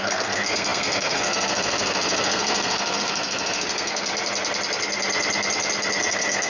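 Electric sewing machine stitching a straight seam through two layers of cotton: it starts just after the beginning, its motor whine rising briefly as it gets up to speed, then runs at a steady speed with a rapid, even needle rhythm.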